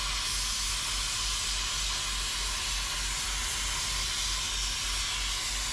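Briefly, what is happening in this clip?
Oxy-fuel cutting torch hissing steadily as it cuts an old brake spider off a trailer axle, sparks flying.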